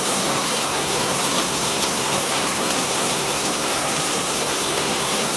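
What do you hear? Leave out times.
Steady sizzling of cucumber slices frying in oil and spice paste in a pan, with faint crackles.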